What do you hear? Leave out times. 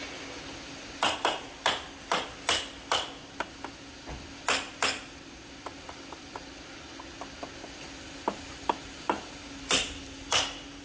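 Mallet blows on a Mitsubishi HF-SP502 AC servo motor being knocked apart for repair after an oil-contamination failure. Sharp knocks come in short runs of several quick strikes with pauses between, over a steady low hum.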